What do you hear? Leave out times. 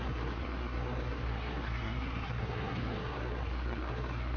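Paramotor engine and propeller running steadily in flight, a constant engine drone at a held throttle.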